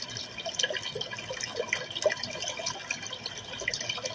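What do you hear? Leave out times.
Aquarium water trickling and dripping steadily, with many small irregular plinks and splashes.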